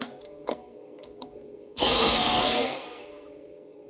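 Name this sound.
impact wrench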